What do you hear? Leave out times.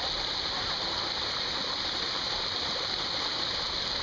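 Water rushing down the inside of an enclosed water-slide tube, a steady, loud rush of flowing water heard from a rider sliding through it.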